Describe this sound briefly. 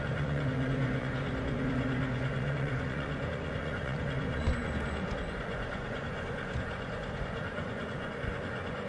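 G scale model container train running along outdoor garden track: a steady mechanical rumble.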